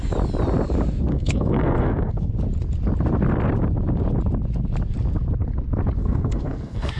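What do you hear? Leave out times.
Wind buffeting the microphone on open water, a loud low rumble with a few sharp clicks.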